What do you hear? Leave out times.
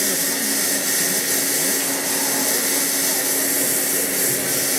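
People talking over a steady mechanical hum, plausibly the vacuum pump of a milking machine running while the milking cluster is on a cow's udder.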